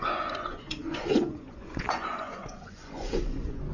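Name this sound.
slurping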